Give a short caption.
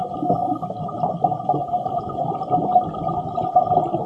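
A scuba diver breathing underwater through an Apeks XTX-50 regulator.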